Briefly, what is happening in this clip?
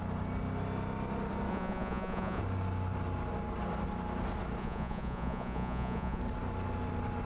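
Porsche 911 flat-six engine under way, heard from inside the car: its note rises and falls as it pulls and shifts.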